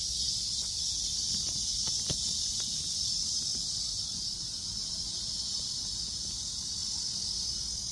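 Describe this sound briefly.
Cicadas buzzing in a steady, high-pitched chorus.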